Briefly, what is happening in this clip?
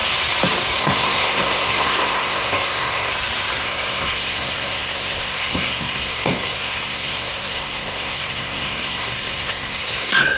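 Food sizzling as it fries in a pan, a steady hiss with occasional sharp clinks and scrapes of a utensil against the pan.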